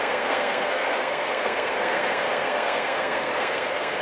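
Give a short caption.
Rajdhani Express passenger coaches running over a railway bridge at more than 115 km/h: a loud, steady rush of wheels on rail that holds level throughout.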